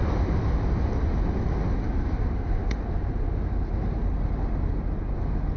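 Motorcycle cruising at about 70 km/h, with steady engine and road noise under heavy wind rush on a helmet-mounted microphone. A single sharp click comes about halfway through.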